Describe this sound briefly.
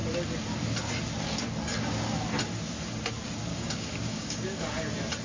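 Fried rice sizzling on a teppanyaki steel griddle while a metal spatula stirs it.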